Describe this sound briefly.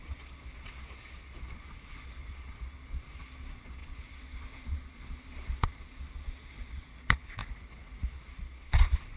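Wind and water rushing past a small sailing trimaran under way, with a fluctuating low wind rumble on the microphone.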